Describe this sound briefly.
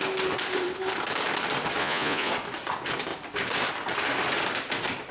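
Brown paper grocery bag rustling and crinkling as a hand rummages inside it.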